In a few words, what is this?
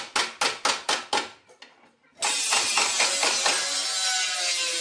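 hammer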